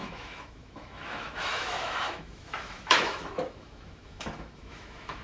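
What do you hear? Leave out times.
Paper being handled and rubbed on a tabletop.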